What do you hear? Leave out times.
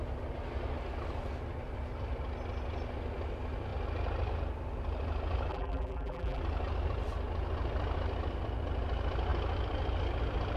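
Class 37 diesel-electric locomotive's English Electric V12 engine under power as the train approaches, growing steadily louder.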